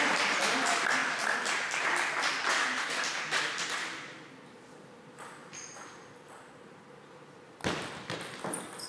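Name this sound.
applause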